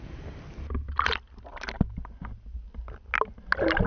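Underwater sound from a camera submerged in lake water: a low rumble with irregular sloshing gurgles and sharp clicks, starting about a second in after faint hiss.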